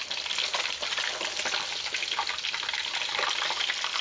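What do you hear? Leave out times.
Snakehead fish deep-frying in a wok of hot oil, sizzling with a steady crackle of small pops, while a spatula scrapes the wok as the fish is turned.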